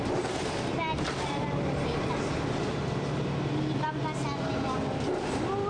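Steady low drone of a moving passenger vehicle heard from inside its cabin, with people's voices talking in the background.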